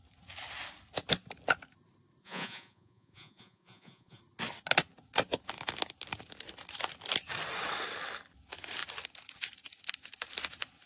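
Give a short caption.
Plastic zip-lock pouches crinkling and being torn open, with dry cat treats rattling and clicks from a plastic storage canister's lid, in a dense run of short crackles and clicks.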